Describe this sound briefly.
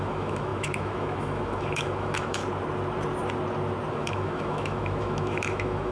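Miniature plastic toy kitchen pieces (a toy frying pan with a plastic fried egg and a toy knife) being handled: scattered light clicks and taps.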